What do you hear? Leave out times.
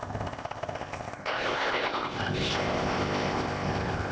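Vehicle engine sound running steadily, its pitch wavering up and down.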